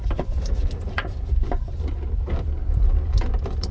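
Irregular sharp clicks and light clatter of hand tools and plastic parts being worked at a car's cartridge oil filter housing during an oil change, over a steady low hum.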